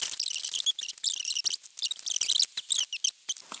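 A fast-forwarded stretch of talking: a voice sped up into rapid, squeaky, high-pitched chatter. It cuts off a little before the end, when normal-speed speech returns.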